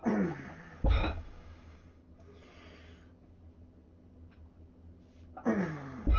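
A man straining through two heavy curl reps on a strap handle. Each rep brings a grunt that falls in pitch, then a heavy thud under a second later as the weight comes down. Hard breathing runs between the reps.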